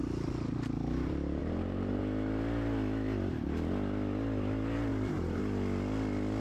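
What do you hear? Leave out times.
Yamaha Raptor 660 quad's single-cylinder four-stroke engine running under throttle while riding, its revs rising and falling continuously.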